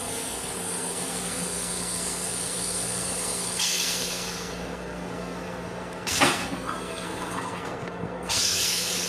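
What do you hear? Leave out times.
Toilet aboard a Long Island Rail Road M7 railcar flushing.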